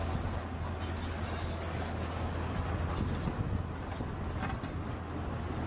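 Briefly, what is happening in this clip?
Komatsu PC210 Avance excavator travelling on its steel crawler tracks: the diesel engine runs steadily under the clatter of the track links.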